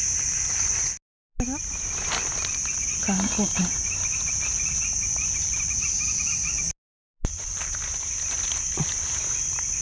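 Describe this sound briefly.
A steady, high-pitched chorus of night insects.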